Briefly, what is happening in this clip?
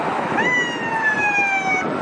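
Wind buffeting the microphone and road noise from a moving vehicle.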